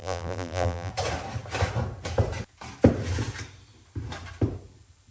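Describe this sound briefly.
Hand snips cutting thin galvanized sheet metal.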